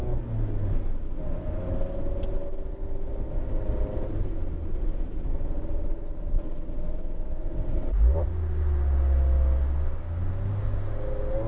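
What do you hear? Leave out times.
Modified Mazda MX-5 (ND) 2.0-litre four-cylinder running through a Skunk2 4-1 header and Remark cat-back exhaust at part throttle, heard from inside the open cabin. The engine note is steady, and its pitch rises and falls a few times.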